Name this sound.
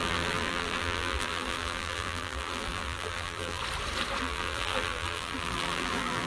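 ocean waves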